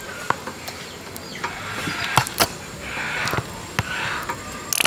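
Plastic squeeze bottle squirting chili sauce into small ceramic dishes, with soft squelching and a few light clicks and knocks, a louder knock near the end.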